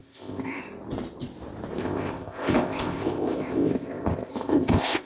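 Rustling and a few light knocks as a shipping package is picked up and handled close to the microphone. The noise grows louder about two and a half seconds in.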